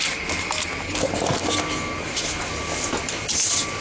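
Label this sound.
handling noise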